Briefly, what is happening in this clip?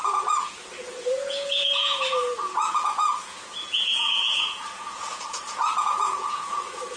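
Zebra doves (perkutut) cooing again and again in short phrases, with higher chirps mixed in.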